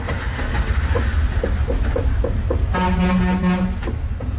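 A vehicle horn sounds once, a steady pitched honk about a second long, just past the middle, over a steady low rumble.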